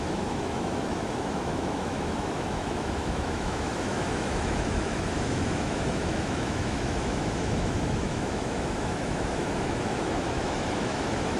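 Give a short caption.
Surf breaking and washing up on a sandy beach: a steady, even rush of noise with no pauses.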